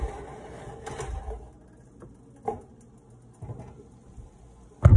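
Kitchen utensils and a frying pan clattering on an electric coil stovetop: a scraping noise for the first second or so, scattered clicks, and a heavy knock near the end.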